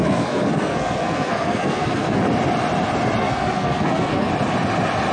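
Wind buffeting the microphone by the harbour water, over a steady rush of sea and a faint steady hum.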